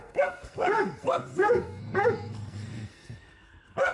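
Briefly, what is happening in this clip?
Hunting dogs barking at wild boars, baying at the game.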